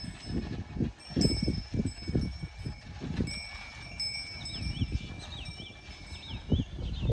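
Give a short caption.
Irregular low rumbling of wind on the microphone.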